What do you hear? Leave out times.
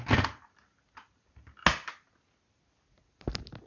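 Dry red lentils being poured and scattered onto a rug: bursts of grainy pattering and sharp clicks with a few louder taps, broken by short pauses.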